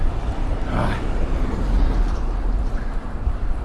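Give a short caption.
Wind rushing over the microphone of a camera on a moving road bike, with road noise underneath.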